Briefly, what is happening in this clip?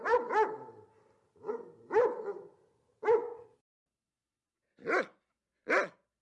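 A dog barking.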